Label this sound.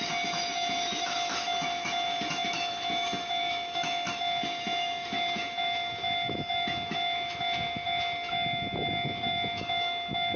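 level crossing bell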